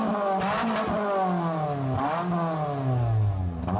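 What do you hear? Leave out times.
Suzuki Swift engine revved again and again through an aftermarket axleback exhaust with dual exits.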